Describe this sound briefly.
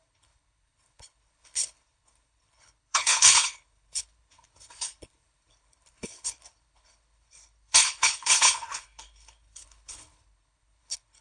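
Dinner plates clinking and clattering as they are set down and stacked.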